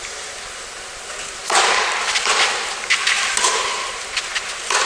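Tennis serve and rally: a loud racket strike on the ball a little under two seconds in, then about four more sharp hits a half-second to a second apart, each with a short echo off the arena.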